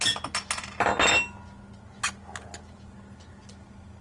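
Crown cap being prised off a glass beer bottle with an opener: a run of metallic clicks and scrapes, loudest about a second in, then a single clink a little after two seconds.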